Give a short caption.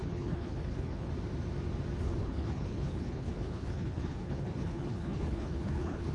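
Gillig Low Floor transit bus heard from inside the passenger cabin while under way: steady engine drone and road noise.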